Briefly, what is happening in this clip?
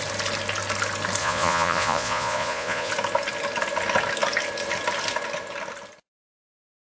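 Turmeric-battered chicken breast shallow-frying in hot oil in a nonstick pan.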